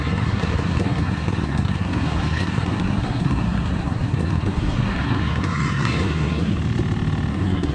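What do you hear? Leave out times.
Dirt bike engine idling steadily close by.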